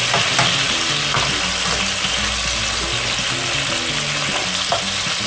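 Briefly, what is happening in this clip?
Chopped red bell pepper sizzling in hot oil in a frying pan, with occasional sharp clicks of a metal spatula against the pan as the pieces are turned.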